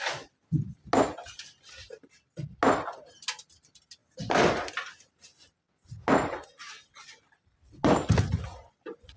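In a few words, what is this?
tools on rock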